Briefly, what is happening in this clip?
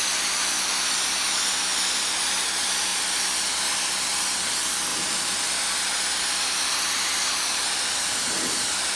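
Cecotec HidroBoost 1600 electric pressure washer running: the water jet hisses against stone paving over the steady hum of the pump motor.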